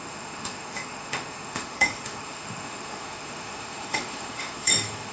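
Metal spoon clinking and scraping against a glass bowl while stirring chopped raw vegetables: irregular clinks, the loudest a sharp knock near the end.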